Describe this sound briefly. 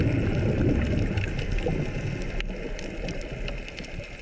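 Scuba regulator exhaust bubbles heard underwater through a mask-mounted GoPro: a long bubbling rumble, a quieter stretch.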